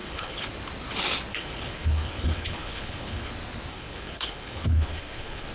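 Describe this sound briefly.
Eating sounds close to a microphone: irregular sharp clicks and smacks from chewing and from disposable wooden chopsticks on plastic takeout trays.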